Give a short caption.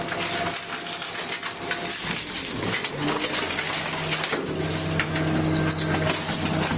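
Refuse truck's rear compactor crushing a washing machine: continuous crackling and creaking of metal and plastic giving way.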